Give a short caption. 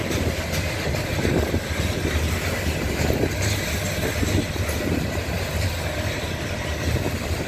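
Loaded coal hopper cars of a freight train rolling past.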